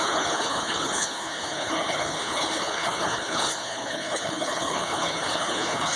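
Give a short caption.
Diesel engines of concrete boom pump trucks running steadily during a concrete pour.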